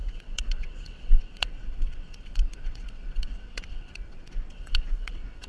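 Sharp hand slaps of high-fives, about a dozen at irregular intervals, some louder than others.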